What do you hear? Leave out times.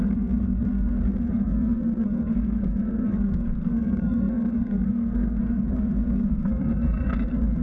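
Steady wind and rolling noise of a moving bicycle, its knobby tyre on asphalt, picked up by a handlebar-mounted camera: a constant low hum and rumble.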